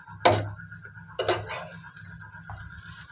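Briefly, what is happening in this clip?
Metal spatula knocking and scraping on a non-stick pan as butter-toasted pav bread slices are pressed and turned. There are three sharp knocks, the last after a longer gap, over a faint steady hum.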